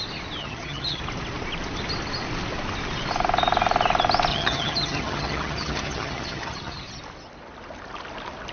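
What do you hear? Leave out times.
Meramec River water trickling and babbling steadily over shallow gravel.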